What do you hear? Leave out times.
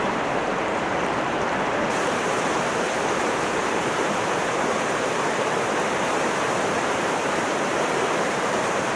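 River water running over rocks in shallow rapids.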